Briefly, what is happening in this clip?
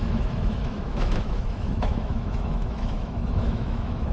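Wind buffeting the microphone of a handlebar-mounted camera while riding a bicycle, a steady low rumble.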